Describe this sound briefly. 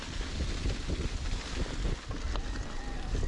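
Wind buffeting the microphone of a handlebar-mounted camera on an electric mountain bike, mixed with the tyres rolling through dry fallen leaves and the clatter of the bike over the rough trail.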